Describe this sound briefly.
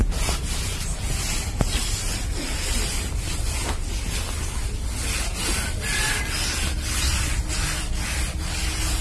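A hand smearing a wet floor coating across a bare floor in sweeping strokes.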